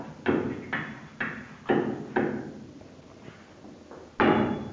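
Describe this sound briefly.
Machete blade chopping into a small block of cedar held on a wooden stump.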